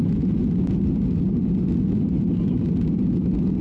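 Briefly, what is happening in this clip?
Engines of a Ryanair Boeing 737 at takeoff thrust, heard from inside the cabin.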